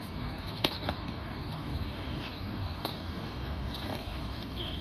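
Skateboard wheels rolling over smooth concrete, a steady low rumble, with a few short sharp clacks about a second in and again about three seconds in.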